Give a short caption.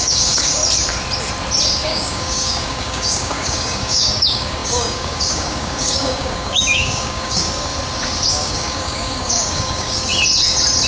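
Small birds chirping over a low background hiss: many short, high chirps scattered throughout, with a few quick falling notes.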